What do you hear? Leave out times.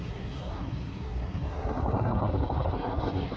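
Jet airliners landing, passing low overhead.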